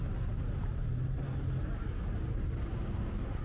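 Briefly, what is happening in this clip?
Steady road traffic: car engines and tyres running past.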